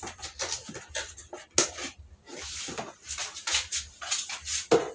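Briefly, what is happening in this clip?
Cardboard box and packaging being handled: irregular rustling, scraping and light knocks.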